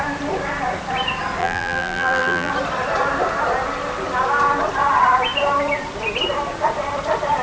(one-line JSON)
{"title": "Munnar - Udumalpet Rd, Nullatanni, Munnar, Kerala 685612, India - Munnar - above the valley", "date": "2002-01-22 06:00:00", "description": "Munnar - above the valley, early morning", "latitude": "10.09", "longitude": "77.06", "altitude": "1472", "timezone": "Asia/Kolkata"}